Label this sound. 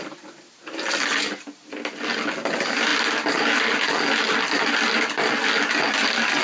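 cat toy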